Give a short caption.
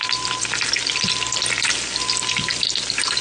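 Whole spices (bay leaves, dried red chilies, cardamom) sizzling and crackling in hot oil and ghee in a large stainless steel pot, being tempered in the fat, while a wooden spoon stirs them.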